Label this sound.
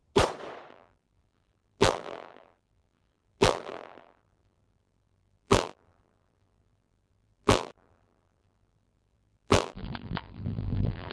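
pistol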